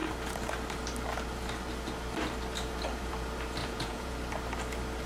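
Light plastic clicks and taps from a toilet seat's plastic hinge parts being handled and pushed together by hand, with one sharper click a little before the middle.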